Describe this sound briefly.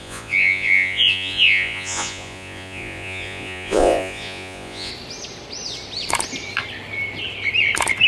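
A small bird chirps and sings throughout in quick runs of rising-and-falling notes.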